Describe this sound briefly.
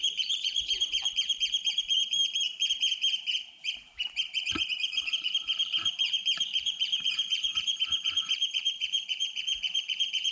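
A group of goslings peeping.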